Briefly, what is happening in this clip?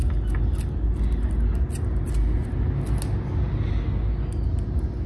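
Small handling sounds of mini-kite making with tape and plastic sheet.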